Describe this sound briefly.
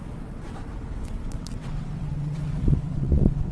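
2009 International 7600 Vactor truck's diesel engine idling steadily, heard close up with the hood open.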